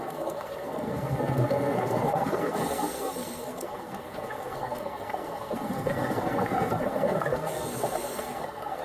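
Scuba breathing underwater through a regulator: a steady watery wash with two hissing breaths, about three seconds in and again near eight seconds.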